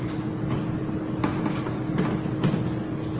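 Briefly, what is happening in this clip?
Plastic clicks and knocks from the handpiece of a HIFU vaginal-tightening machine being handled and set back into its holder.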